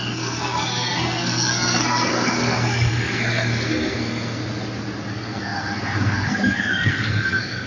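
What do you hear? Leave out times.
Large tractors driving past on the road, diesel engines running under load with tyre noise and a high whine.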